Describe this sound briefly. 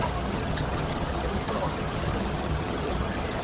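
Soft, irregular crinkling and ticking of plastic raffia string being handled and knotted by hand.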